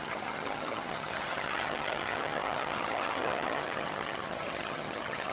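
Small waves lapping steadily at the reedy shoreline, with a faint high insect drone running underneath.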